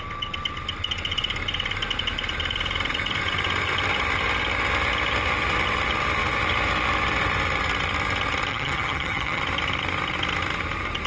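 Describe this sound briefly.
A powered paraglider's paramotor engine and propeller running in flight, heard from the pilot's position.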